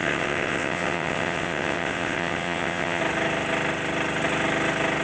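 Honda portable generator's engine running steadily under electrical load. Its note shifts about half a second in as more circuits are switched on and the load rises.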